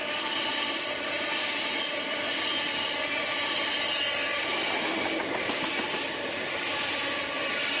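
Loaded bogie coal hopper wagons of a freight train rolling past close by: a steady, loud run of wheel-on-rail noise, with high ringing tones held over it.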